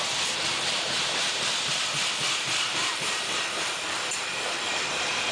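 Freight cars of a long mixed freight train rolling past close by: a steady noise of steel wheels running on the rails.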